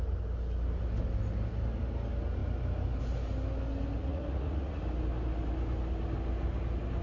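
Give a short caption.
Heavy diesel engines of earthmoving machinery, a Komatsu bulldozer working alongside dump trucks, running under load with a deep steady drone.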